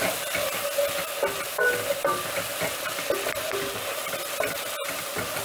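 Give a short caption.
Chopped mixed vegetables sizzling as they fry in two saucepans while they are stirred with a silicone spatula and spoon, a steady hiss.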